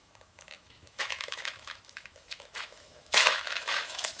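Candy packaging handled and opened by hand: quiet at first, then a quick run of short crackles and crinkles from about a second in, with a louder burst about three seconds in.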